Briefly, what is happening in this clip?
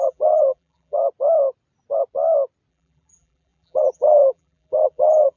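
Spotted dove cooing close by.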